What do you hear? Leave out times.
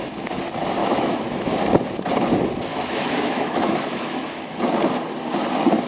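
Dog sled running over packed snow behind a husky team: a continuous scraping of the runners with uneven knocks and jolts.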